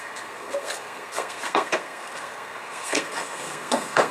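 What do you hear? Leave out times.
Scattered light clicks and knocks.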